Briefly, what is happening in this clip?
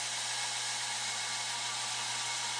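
A 2x72 belt grinder with a 2 hp motor and a 36-grit 3M Cubitron ceramic belt grinding 3/8 inch steel plate hard: a loud, steady grinding hiss over the motor's hum.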